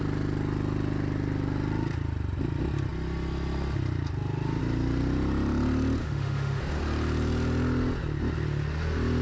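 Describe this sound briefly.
Honda CRF110 pit bike's small single-cylinder four-stroke engine being ridden hard. It revs up and drops back again and again.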